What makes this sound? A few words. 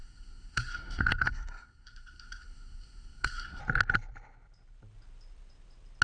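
rifle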